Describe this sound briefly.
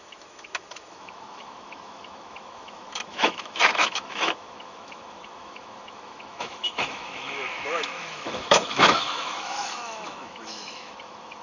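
Car dashcam audio.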